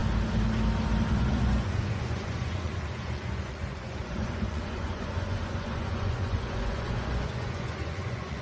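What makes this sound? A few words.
locomotive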